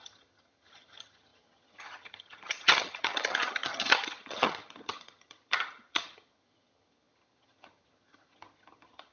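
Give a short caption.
Thin plastic food packaging crinkling and rustling as it is handled, in several separate bursts, with rustling spinach leaves and a few sharp light clicks from metal tongs.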